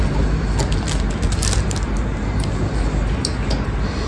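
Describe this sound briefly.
Small screwdriver working a tiny screw out of a metal lamp-arm joint: scattered light metallic clicks and scrapes.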